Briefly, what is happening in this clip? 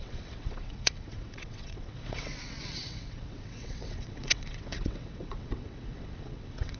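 Gear being handled aboard a fishing kayak.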